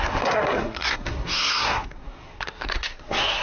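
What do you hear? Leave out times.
Handling noise from a pistol and the shooter's gear: a string of sharp, separate clicks and rustles.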